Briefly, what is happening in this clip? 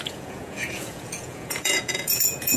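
Cutlery clinking against a dinner plate.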